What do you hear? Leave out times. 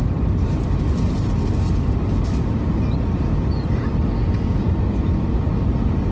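Steady low rumble of airflow and jet engines inside an Airbus A320's passenger cabin on approach with the flaps extended, with a faint steady hum running through it.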